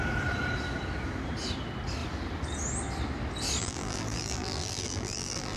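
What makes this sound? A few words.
train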